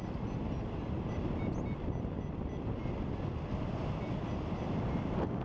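Airflow buffeting the camera microphone during paraglider flight, a steady loud wind rumble. Under it come faint short beeps, a few a second, most likely from a flight variometer signalling lift.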